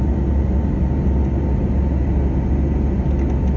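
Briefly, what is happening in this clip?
Cabin noise beside the Pratt & Whitney PW1127G geared turbofan of an Airbus A320neo at climb power after take-off: a steady deep rumble and rush of air with a constant whine running through it.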